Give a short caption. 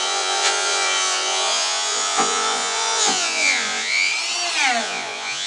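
Handheld rotary tool running at high speed while cleaning a Singer 15-91 sewing machine cam.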